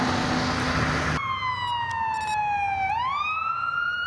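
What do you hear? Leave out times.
Emergency vehicle sirens in snow: first a fire truck's fast yelping siren over its engine rumble.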